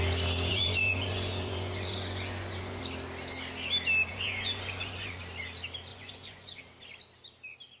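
Birds chirping and trilling over a low steady hum, the whole sound fading out smoothly to silence near the end.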